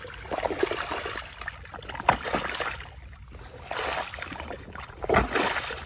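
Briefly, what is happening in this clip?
Shallow muddy water sloshing and splashing as hands dig into wet mud at a pond bank to open up an eel's hole, in irregular bursts with a few sharper splashes.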